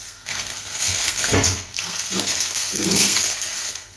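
Plastic-wrapped rolled foam mattress being stood upright, with a thump about one and a half seconds in and plastic crinkling. A few short vocal sounds follow.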